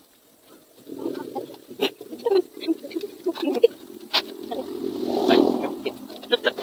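Scattered sharp clicks and wet scraping as knives and hands work a goat carcass in a steel basin, over a low background sound that swells about five seconds in.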